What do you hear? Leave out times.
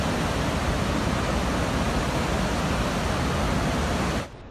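Waterfall and rushing river water making a loud, steady wash of noise.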